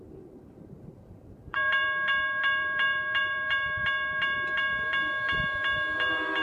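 Railroad grade-crossing bell starting to ring suddenly about two seconds in, struck about three times a second: the crossing has activated for an approaching train. A second, lower-pitched crossing bell joins near the end.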